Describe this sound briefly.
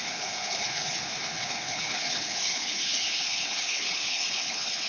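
Thermwood C67 DT five-axis CNC router running: a loud, steady rushing hiss.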